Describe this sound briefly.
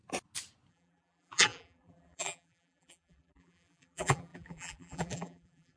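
Alcohol squirted from a plastic squeeze bottle into a glass perfume flacon, a short hissing pour whose pitch rises as the bottle fills.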